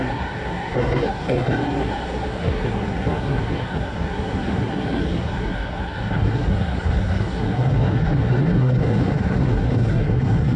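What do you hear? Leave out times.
Tokyo Waterfront Area Rapid Transit 70-000 series electric train running on elevated track, heard from inside the passenger car: steady running noise with a motor whine slowly falling in pitch and a few short knocks.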